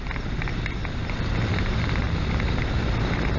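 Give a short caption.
Mi-8MTV helicopter hovering just overhead: loud, steady noise of its rotor and twin turboshaft engines, with the rotor wash buffeting the microphone.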